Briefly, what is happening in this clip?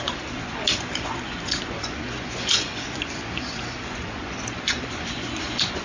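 A person eating sauce-glazed barbecue ribs close to the microphone: wet chewing and lip smacks.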